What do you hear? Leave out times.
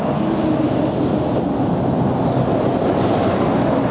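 Trucks and cars passing on the roadway close by, a steady, dense traffic rumble.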